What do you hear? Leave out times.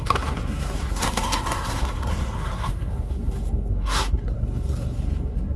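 Fast-food paper and cardboard packaging being handled, scraping and rustling in spells.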